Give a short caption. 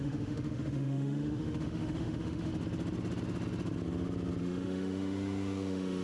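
Engine of a John Deere superstock pulling tractor idling steadily.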